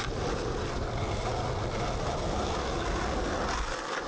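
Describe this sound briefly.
Skateboard wheels rolling and carving around a concrete bowl, the rolling pitch sweeping up and down as the skater pumps the transitions, with sharp clacks of the board and trucks on the concrete.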